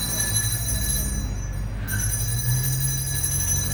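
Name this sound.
altar bell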